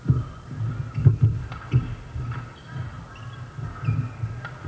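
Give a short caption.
Sounds of a badminton rally on a hardwood gym court.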